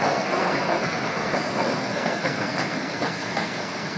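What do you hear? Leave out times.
Electric commuter train (electric multiple unit) passing close by, its wheels running over the rails.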